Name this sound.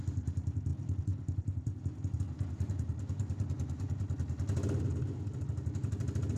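motorcycle exhaust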